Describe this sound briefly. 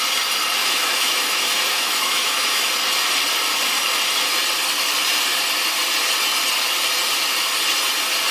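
Sound installation of 1944 prepared DC motors, each working a wire against an 8 cm metal disc on black MDF panels. Together the hundreds of discs make a dense, steady rattling hiss of countless tiny metal clicks, mostly high in pitch with little low end.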